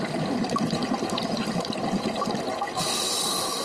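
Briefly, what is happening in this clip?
Scuba diver breathing underwater through a regulator.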